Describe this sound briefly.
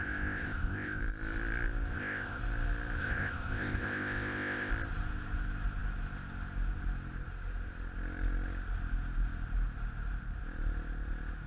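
Honda CRF150F dirt bike's four-stroke single-cylinder engine under way, its pitch rising and falling again and again as the throttle is worked and gears change.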